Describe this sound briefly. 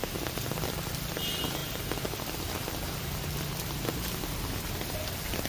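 Steady rain with rainwater gushing down into a street storm drain.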